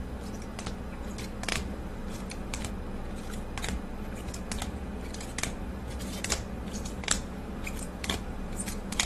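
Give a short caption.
Rigid plastic card holders clicking and tapping against each other as a stack of trading cards is flipped through one at a time.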